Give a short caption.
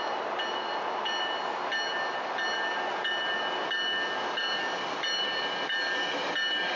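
Tri-Rail commuter train approaching and rolling through a grade crossing, its rumble building.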